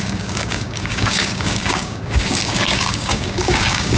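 Gloved hand squeezing and kneading raw spiced lamb mince with cornflour in a stainless steel tray: faint, irregular wet handling sounds with small ticks.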